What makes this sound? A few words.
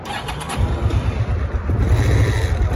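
motorcycle engine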